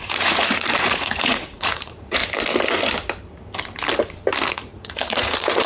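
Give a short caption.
Plastic snack packets and wrappers crinkling in irregular bursts as they are handled and shifted inside a kitchen drawer.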